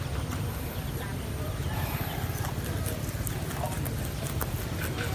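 A rabbit chewing and tearing at grass close to the microphone: faint, quick crunching clicks over a low background rumble.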